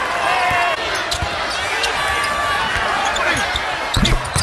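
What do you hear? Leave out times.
Indoor basketball game sound: crowd chatter and court noise.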